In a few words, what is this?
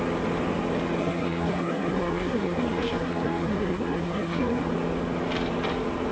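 airplane engine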